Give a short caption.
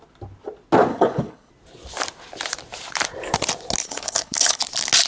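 2017 Panini Chronicles Baseball hobby box torn open and its foil card packs pulled out and ripped open: cardboard tearing and wrappers crinkling in irregular bursts with sharp crackles.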